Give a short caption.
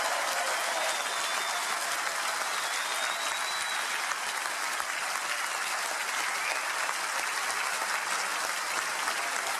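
Large crowd of about 2,500 people giving a standing ovation: steady, dense applause from many hands clapping at once, echoing in a big sports hall.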